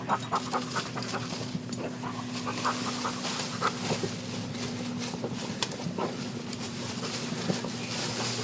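Dog panting in quick, short breaths, faint, with a light rustle of leaves and branches as it pushes through them searching for the ball.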